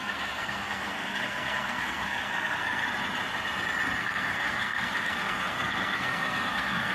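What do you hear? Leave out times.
Model Class 47 diesel locomotive hauling a container train on a model railway, running steadily.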